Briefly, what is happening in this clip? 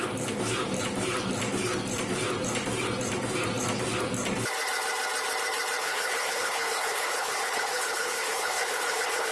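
Metal shaper running, its ram reciprocating as it planes steel vise jaws at 1 mm depth of cut, with a rhythmic mechanical clatter.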